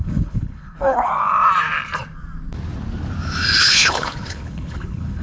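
A big Siamese carp is released into a muddy pond, with a splash of water at the bank just before the middle of the clip. Before it, from about a second in, there is a wavering buzzing tone.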